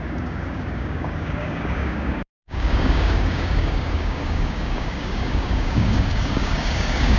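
Steady rushing wind noise on the microphone, a low rumble with hiss. It cuts out for a moment about two seconds in and comes back louder.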